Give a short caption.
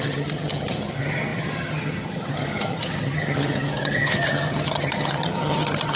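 Paper candy wrapper crinkling and tearing as it is peeled off a stick lolly, in scattered crisp crackles and clicks. Faint bird chirps sound now and then in the background.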